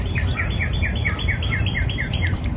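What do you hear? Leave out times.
Floating solar fountain pump throwing small jets of water that patter faintly back onto the water of a stone-filled pot.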